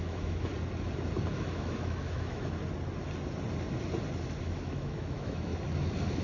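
Steady low rumble at the sea's edge by a lava-rock shore, with waves washing against the rocks under a deep, engine-like hum that adds a slightly higher hum in the last couple of seconds.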